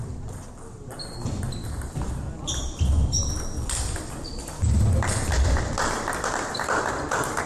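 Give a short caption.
Table tennis rally: the ball clicking sharply off the rackets and the table again and again, with a few short high squeaks and some low thuds from the players moving on the hall floor.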